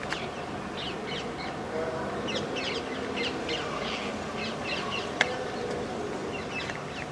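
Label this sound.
birds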